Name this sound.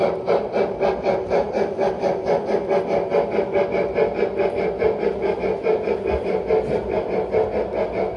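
model steam locomotive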